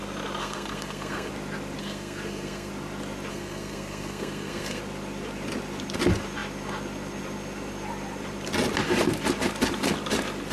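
Savannah monitor taking a piece of raw chicken heart from a hand in a plastic tub: one sharp knock as it snaps at the food, then a quick run of clicks and knocks as it bites, jerks its head and scrabbles on the plastic, over a steady low hum.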